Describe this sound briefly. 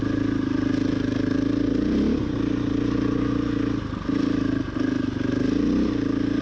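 KTM 500 dual-sport motorcycle's single-cylinder four-stroke engine running close to the microphone while riding, its pitch rising and falling as the throttle is rolled on and off, with a few brief dips where it is let off.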